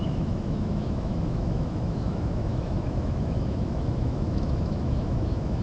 Rio Grande, Albuquerque, NM, USA - Always Live Your Dreams
El bosque en Rio Grande accessed via Rio Grande Nature Center. Recording title taken from black marker graffiti on bench: "Always Live Your Dreams." Recorded on Tascam DR-100MKII, edited for levels on Audacity.